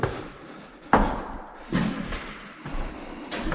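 Footsteps on a bare wooden floor, a step roughly every second, each one a separate knock.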